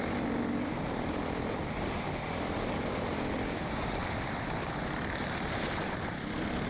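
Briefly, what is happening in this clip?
Husqvarna FE 350's single-cylinder four-stroke engine running continuously as the enduro bike is ridden along a dirt trail, its note swelling and easing with the throttle, with wind buffeting the microphone.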